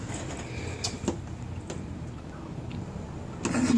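A few faint, short clicks and taps from a small object being handled in the fingers, over quiet room tone.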